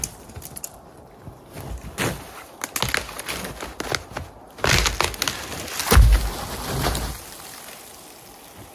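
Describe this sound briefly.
Scattered knocks and crunches.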